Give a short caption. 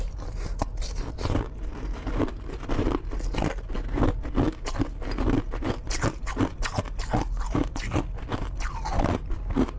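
Crushed ice bitten and crunched between the teeth in a rapid, irregular run of cracks, close to a clip-on microphone. A metal spoon scrapes and scoops ice in a plastic tub.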